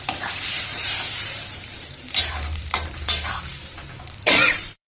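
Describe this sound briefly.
Boiled masoor dal with spinach hitting a hot oil tempering of fried aromatics and whole spices in a kadai.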